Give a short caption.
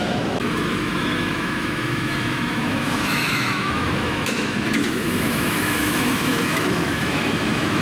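Steady hum inside an airport automated shuttle-train car, its ventilation and equipment running with a constant low tone and a fainter high one.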